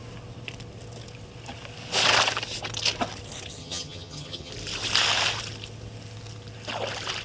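African elephant drinking with its trunk at a waterhole: four short bursts of sloshing, splashing water, a second or two apart.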